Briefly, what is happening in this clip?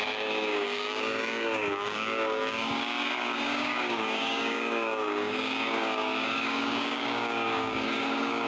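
Engine-driven garden branch shredder running under load as branches are fed in.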